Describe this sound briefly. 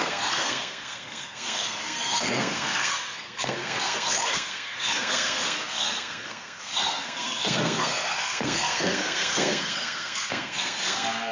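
An R/C monster truck's electric motor whines, rising and falling in pitch as the truck speeds up and slows down. Its tyres scrub on the concrete floor, with a few sharp knocks as it hits the ramps.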